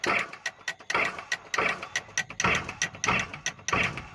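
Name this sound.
boat engine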